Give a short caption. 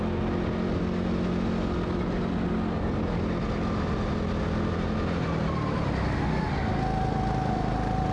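Go-kart engine running hard on a lap, its pitch rising and falling with speed.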